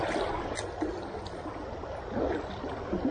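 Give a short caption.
Steady rush of river current running over a shallow riffle, with a few faint clicks.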